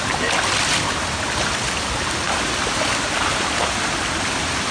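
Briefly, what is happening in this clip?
Bare feet splashing and wading through a shallow, muddy stream over steady running water.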